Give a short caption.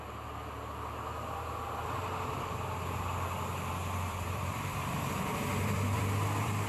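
A motor vehicle passing by.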